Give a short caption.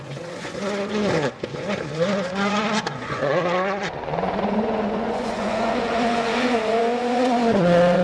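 World Rally Cars' turbocharged four-cylinder engines revving hard as they pass on a rally stage, the pitch climbing and dropping again and again through gear changes, in several short passes one after another.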